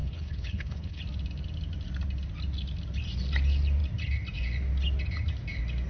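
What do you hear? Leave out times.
Birds chirping and insects calling throughout, with a few sharp taps of a knife on a wooden chopping block.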